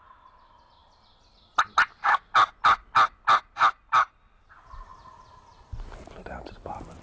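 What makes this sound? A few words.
turkey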